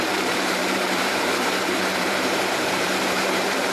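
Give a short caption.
A fan running: a steady whir with an even low hum.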